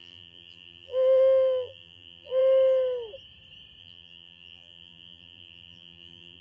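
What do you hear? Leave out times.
Hoot flute, an owl-hoot locator call used to make roosting turkeys gobble, blown in two pairs of short hoots.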